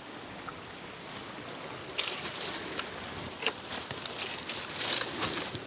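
Dry leaves and dead grass rustling and crackling as someone crouches and handles the leaf litter, starting about two seconds in with irregular crunches, over a steady hiss.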